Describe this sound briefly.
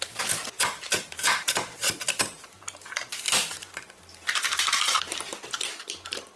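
Metal spoon stirring a sauce in a glass bowl, clinking against the glass in quick runs of rattling taps, with a few short pours of liquid into the bowl.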